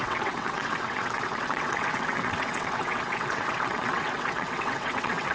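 Pan of small-fish curry simmering, with a steady crackle of small bubbles popping in the gravy; it cuts off suddenly near the end.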